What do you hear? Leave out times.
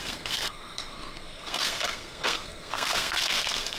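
Leaves and twigs rustling and crackling as a long pole is jabbed up into a mango tree's branches to knock the fruit down.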